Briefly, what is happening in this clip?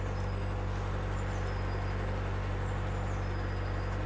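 Narrowboat's diesel engine running steadily at cruising speed, a constant low drone. Small birds chirp now and then above it.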